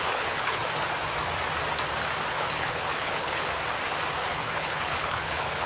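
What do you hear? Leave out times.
A steady, even hiss like rain, with a few faint ticks.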